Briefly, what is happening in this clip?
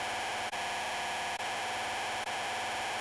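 A dense, steady wall of noise with a hum running under it: the 'I'm Peppa Pig' voice clip stacked on itself so many times that the words blur into one continuous drone.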